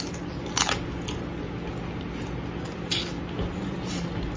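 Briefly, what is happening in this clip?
Someone eating boiled crab by hand: scattered sharp crunches and clicks of crab shell and meat being picked and bitten, with chewing.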